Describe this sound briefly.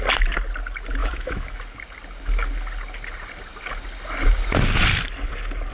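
Sea water splashing and washing over the nose of a surfboard and against a camera mounted on it, with surf churning around the board. Irregular splashes come over a constant low rumble.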